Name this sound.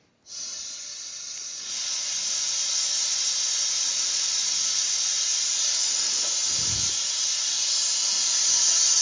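air vacuum tool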